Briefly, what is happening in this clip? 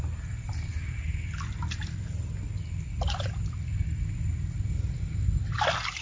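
Shallow muddy water sloshing and dripping as hands grope through it, with scattered small splashes.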